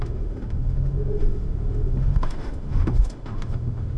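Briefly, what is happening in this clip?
Jeep Wrangler TJ crawling slowly over a tight off-road trail.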